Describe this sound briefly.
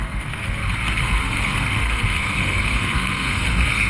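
Wind rushing over a skydiver's helmet-camera microphone during a parachute descent.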